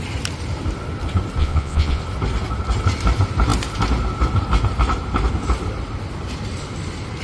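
B-class articulated tram rolling past, with a heavy low rumble and a series of sharp clacks as its wheels cross the rail junction. A steady high whine runs through the loudest stretch and fades as it moves away near the end.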